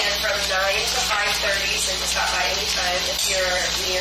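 Indistinct talking, too low or off-microphone for words to be made out, with two sharp clicks: one right at the start and one about three and a half seconds in.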